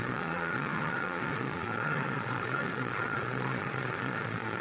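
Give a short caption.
1998 Kawasaki SXi Pro stand-up jet ski's two-stroke engine running under way, its pitch rising and falling with the throttle, over the hiss of water spraying off the hull.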